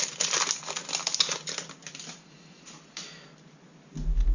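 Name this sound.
card pack wrapper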